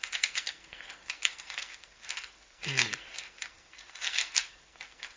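GAN 356 X magnetic speedcube being turned quickly by hand: faint, rapid clicking and clacking of its plastic layers in short flurries. A brief voiced hum comes about halfway through.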